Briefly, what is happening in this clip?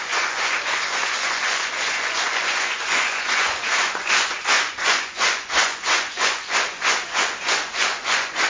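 Crowd clapping in unison.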